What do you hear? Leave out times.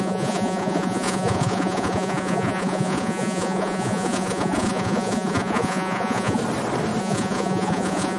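Small boat's outboard motor running at a steady cruising speed, a constant drone, over the rush of water and wind on the microphone as the hull runs.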